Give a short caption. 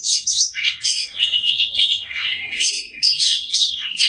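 Oriental magpie-robin singing loudly and without pause, a fast stream of varied whistles and short chattering notes.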